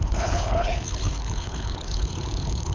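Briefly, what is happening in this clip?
Wind rumbling on the microphone with a few splashes and knocks.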